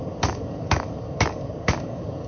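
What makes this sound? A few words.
hammer on anvil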